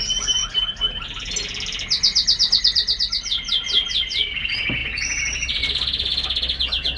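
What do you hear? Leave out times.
Several caged finches singing at once: long trills of rapidly repeated notes, held whistled notes and short chirps overlapping throughout.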